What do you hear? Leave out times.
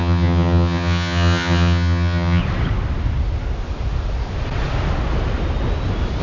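Wind buffeting the microphone over surf washing against sea rocks.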